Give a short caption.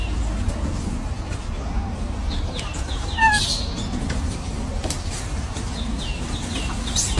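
Birds chirping in forest, with many short, high, falling chirps over a low background rumble.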